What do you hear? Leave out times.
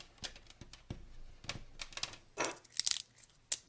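Plastic glow sticks and a plastic handle connector handled on a table: an irregular run of light clicks and taps, with a few longer rustling stretches.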